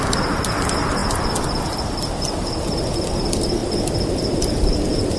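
Night ambience of crickets chirring steadily over a low hiss, with a few faint crackles from a campfire now and then.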